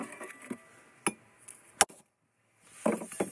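Bricklaying tool work: a few sharp knocks and clinks of a steel tool on brick. The two loudest come about a second and a half and one and a half seconds in, as a brick half is set into the course.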